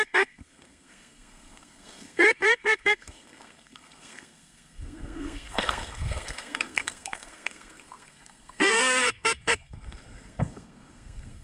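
A mallard-style duck call blown hard at close range: four loud runs of quacks, most starting with one drawn-out quack and ending in a few short quick ones, used to coax passing ducks in to the decoys.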